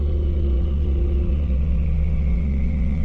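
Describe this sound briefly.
Genesis G70's 3.3-litre twin-turbo V6 idling after a cold start, heard through Ark catless secondary downpipes and a catback exhaust.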